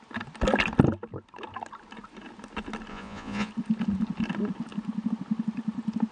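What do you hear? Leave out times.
A boat motor running, heard through the water as a steady low buzz.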